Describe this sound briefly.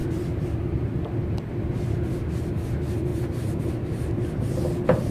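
Cloth rag rubbing back and forth over a painted car panel, wiping off brake fluid, in a run of faint repeated strokes. A steady low hum sits underneath.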